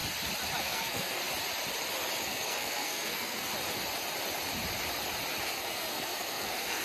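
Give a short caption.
Steady rushing hiss of a fast-flowing stream.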